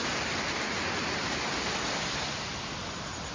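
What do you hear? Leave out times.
Ocean surf breaking and washing up on a sandy beach.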